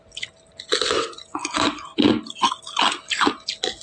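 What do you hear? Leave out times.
Hard clear ice being bitten and chewed, a fast, uneven run of sharp crunches and crackles.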